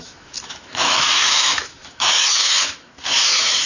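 Three long strokes of a small wooden strip rubbed edge-down across a sheet of sandpaper, bevelling its front edge.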